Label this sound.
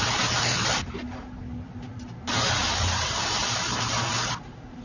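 welder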